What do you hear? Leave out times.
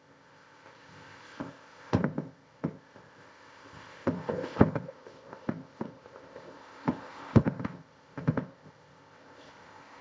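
Aerial fireworks display bursting with a dozen or so sharp, irregular bangs, some in quick pairs.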